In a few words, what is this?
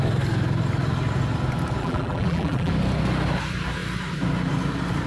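vehicle engine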